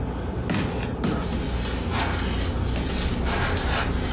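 Long spoon stirring malt extract into wort in a stainless steel pot, knocking sharply against the pot twice about half a second in, over the steady low rumble of the gas burner heating the pot.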